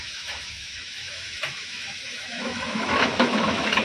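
Indian Railways freight train of open wagons rolling slowly along the track, its steel wheels on the rails giving a steady hiss. A single click comes about one and a half seconds in, and a louder rattling clatter runs through the last second and a half.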